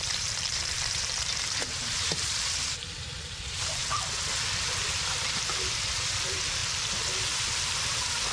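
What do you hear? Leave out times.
Hot oil sizzling in a steel wok as onion, garlic and tomato fry and later sliced bitter gourd, stirred with a metal ladle that clicks and scrapes against the pan.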